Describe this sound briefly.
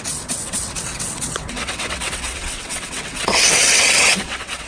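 Pressurised detailing spray hissing in several bursts while cleaning flood mud from the car body and headliner.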